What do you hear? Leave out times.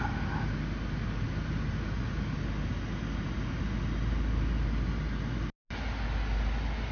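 Steady rumble of a car driving, with road and engine noise heavy in the low end.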